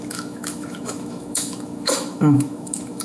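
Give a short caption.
Boiled blue crab shell being cracked and picked apart by hand, with sharp snaps and clicks scattered throughout, mixed with close-up wet mouth sounds of eating the crab meat.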